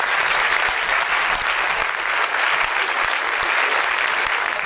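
Audience applauding: many people clapping together, steady and dense, with individual claps standing out.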